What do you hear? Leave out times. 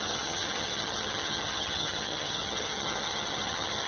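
Antique circular sawmill running: its power unit and large circular blade make a steady, loud mechanical din as the carriage feeds a log through the saw.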